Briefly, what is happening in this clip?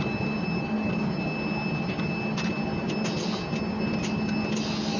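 Ship-to-shore container crane running, a steady machinery hum as its hoist lowers the spreader on its wire ropes.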